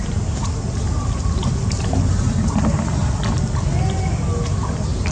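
Outdoor ambience around a troop of macaques feeding on gravel: scattered small clicks and rustles over a steady low rumble, with faint voices in the background.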